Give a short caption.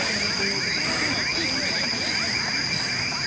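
Steady night chorus of many small overlapping chirps from calling animals, with a thin high steady whine above it.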